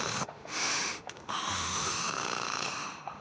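A person snoring in sleep: two long snores, each followed by a breathy out-breath.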